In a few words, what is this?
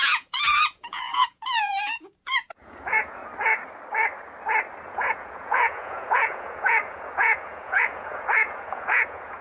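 duck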